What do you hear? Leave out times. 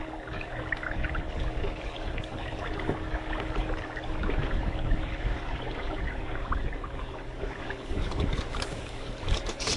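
Water rushing and gurgling along the hull of a sailboat under spinnaker.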